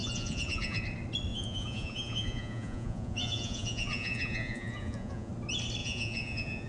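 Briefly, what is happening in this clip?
Birds calling: many short, high, falling whistled chirps in quick runs, over a steady low hum.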